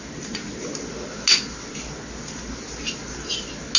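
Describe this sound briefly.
A few short, sharp metal clicks over near silence from a folding knife and a small screwdriver being handled, as the scale screws are driven.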